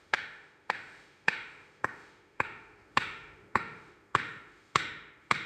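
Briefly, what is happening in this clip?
A wooden mallet rapping the wooden riser and sprue pins in a rammed sand mould, loosening them so they can be drawn out.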